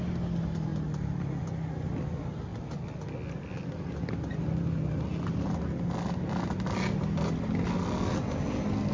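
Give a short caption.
Yamaha Banshee quad's two-stroke twin engine running while the machine is held up in a wheelie.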